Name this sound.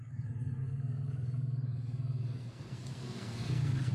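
vehicle engine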